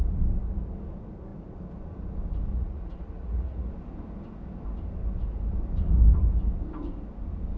Trégastel, France - Wind From Inside a chimney vent
Des vent violent entendus depuis l'intérieur de la cheminée.
Wild wind from inside a chimney vent.
/Oktava mk012 ORTF & SD mixpre & Zoom h4n